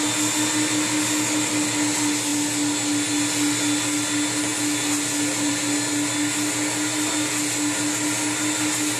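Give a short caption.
Carpet extraction machine's vacuum running steadily, sucking through a steel floor wand as it is stroked over carpet: a constant hum with a high hiss.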